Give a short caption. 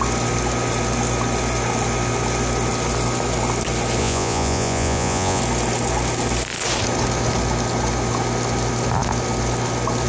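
Aquarium filter running: steady trickling water over a low hum.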